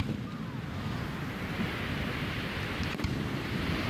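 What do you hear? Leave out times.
Aerial fireworks shells bursting.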